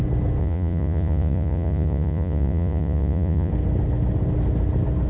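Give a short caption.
Cessna 172 Skyhawk's piston engine and propeller running at low power while the plane taxis, heard from inside the cabin as a steady drone.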